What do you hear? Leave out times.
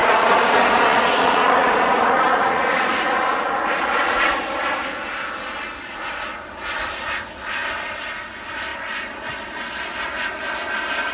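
Four JetsMunt M166 model jet turbines of a large RC Airbus A380 running in flight.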